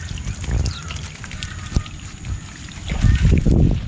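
Small fish patting and flapping as they drop from a bamboo fish trap into a plastic basin, with water trickling off the trap. About three seconds in, a louder rush of water comes as the trap is lifted and tipped.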